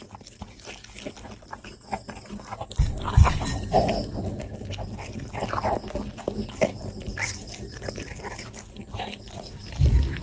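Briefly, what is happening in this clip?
A dog chewing and smacking its mouth over pieces of grilled fish, with many small wet clicks.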